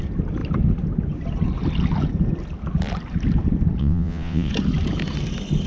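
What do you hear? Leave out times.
Wind buffeting the camera microphone in a steady low rumble, with water lapping at a kayak hull and scattered light knocks and clicks of fishing gear.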